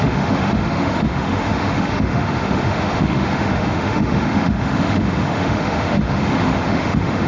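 Boots of a large column of marching soldiers striking the pavement in step, a heavy regular stamping about twice a second over a dense shuffling rumble.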